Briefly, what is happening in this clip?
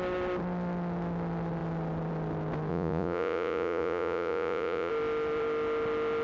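Yamaha MT-09's three-cylinder engine through a Yoshimura R55 slip-on exhaust, pulling through a gear with its pitch climbing.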